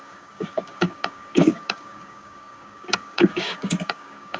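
Light, irregular clicks of a computer keyboard, in small clusters with short gaps, over a faint steady high tone.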